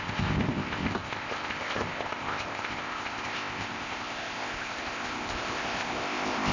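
Steady rain with scattered drop taps. The hiss of car tyres on the wet street swells toward the end.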